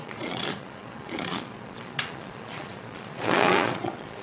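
Planed hardwood strips being pushed together and slid across a wooden workbench top. There are three rasping scrapes, the longest and loudest about three and a half seconds in, and a short sharp wooden knock about two seconds in.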